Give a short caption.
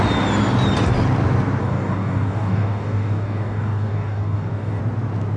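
Street traffic ambience.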